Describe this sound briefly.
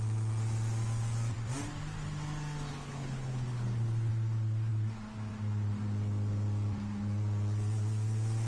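BMW M3 race car's engine heard loudly from inside the cockpit at racing speed, its pitch climbing through the gears and dropping at each shift.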